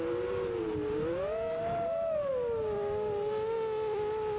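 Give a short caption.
6-inch FPV quadcopter's iFlight Xing motors and propellers whining in flight, several close tones sliding up and down in pitch with the throttle.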